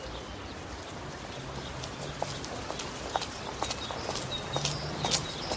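Hard steps clicking on pavement, irregular at first, then coming about twice a second and growing louder in the second half, over a faint low outdoor hum.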